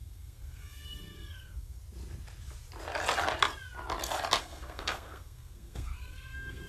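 A cat meows twice, two drawn-out meows that rise and fall in pitch, several seconds apart. Between them comes a louder stretch of clattering, a round plastic track-ball cat toy being picked up and moved.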